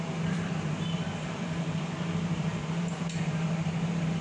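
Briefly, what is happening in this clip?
A steady low electrical hum over even room hiss, with a few light clinks of a serving spoon and steel bowl against a pot now and then.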